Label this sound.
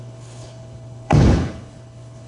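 car door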